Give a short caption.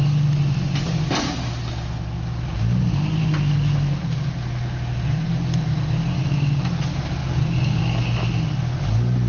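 Lifted Jeep Cherokee XJ's engine being blipped up and down in repeated short surges while crawling over rocks, with occasional knocks.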